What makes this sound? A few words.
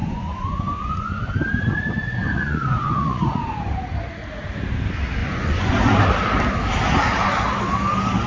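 ambulance siren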